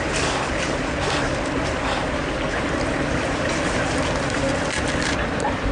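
A stream running steadily, with a few sharp clicks and taps of food handling and knife work near the end.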